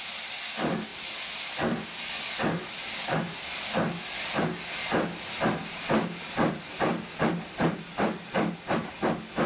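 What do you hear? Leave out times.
Steam locomotive 51456, an L&YR 0-6-0 saddle tank, pulling away from a stand.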